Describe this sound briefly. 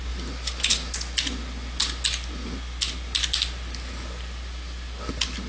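Computer keyboard being typed on: irregular keystroke clicks, singly and in quick clusters, with short pauses between words, over a low steady hum.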